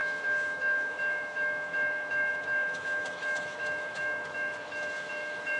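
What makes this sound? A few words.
crossing bell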